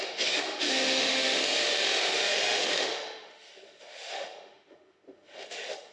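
Cordless impact drill driving a seat bolt into an aluminium dirt-bike subframe: a few short bursts, then a steady run of about two seconds, then quieter short bursts. The bolt is being forced home because it is not lining up with its threads.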